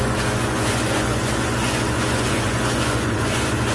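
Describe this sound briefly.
IMT 558 tractor's diesel engine running steadily under load while driving a SIP SK 80 silage harvester chopping corn.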